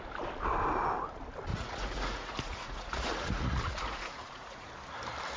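River water sloshing and splashing, with wind rumbling on the microphone.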